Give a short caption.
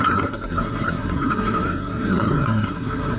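2018 Textron Havoc X side-by-side's engine running under load as it crawls over rocks, revs rising and falling again and again. Scattered knocks and clicks from the machine jolting over the rocks.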